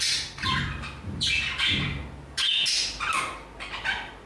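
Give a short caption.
Budgerigars chattering: a steady stream of short squawks and chirps with brief pauses between them.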